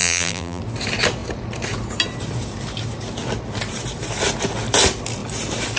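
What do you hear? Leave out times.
Light handling sounds: a few scattered sharp clicks and some rubbing over a low steady hum.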